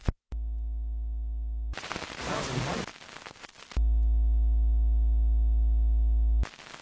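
A steady low hum with a stack of buzzing overtones, heard twice: once for over a second, then from about three and a half seconds in for nearly three seconds and cutting off sharply. A rush of noise fills the gap between.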